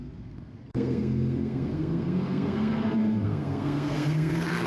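Scooter engines running loud as two scooters ride up, among them a two-stroke Malaguti F12 fitted with a 70cc kit, its engine note climbing near the end. For the first second there is only fainter riding noise.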